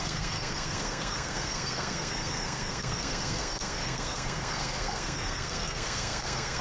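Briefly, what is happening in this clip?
Night insect chorus.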